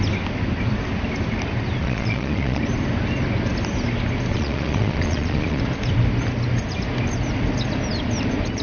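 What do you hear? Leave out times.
Many short, high-pitched bird chirps from the dawn chorus, scattered throughout over a steady low hum.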